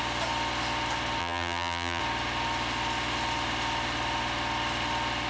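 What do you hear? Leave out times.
Hydraulic drive of a small horizontal pipe-jacking boring machine running steadily: a constant machine drone with a steady whine, with a few faint clicks and knocks along the way.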